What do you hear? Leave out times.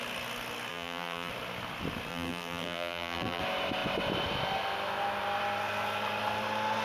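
1952 Mercury KE-4 two-cylinder two-stroke outboard motor running at speed, pushing a small hydroplane across the water with a steady, buzzing note.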